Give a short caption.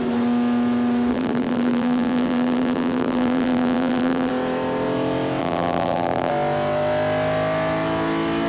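Ferrari 250 GTO's V12 engine heard from inside the cabin, pulling hard up through the gears with brief breaks at each upshift.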